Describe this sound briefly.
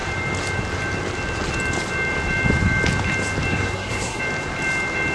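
Commuter train of bilevel coaches running beside the platform.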